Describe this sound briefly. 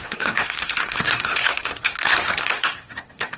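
Clear plastic toy packaging crackling and clicking in quick, irregular runs as it is handled to free a figure from its twist tie.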